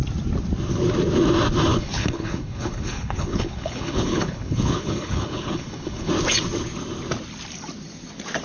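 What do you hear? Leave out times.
Wind buffeting the microphone and water against a bass boat's hull, a rumble that comes and goes in gusts. Scattered knocks and clicks come from gear being handled on the deck.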